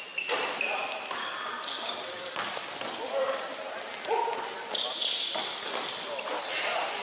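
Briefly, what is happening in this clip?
Basketball game sounds in an echoing gym: a ball bouncing on the hardwood court, short high sneaker squeaks, and players calling out.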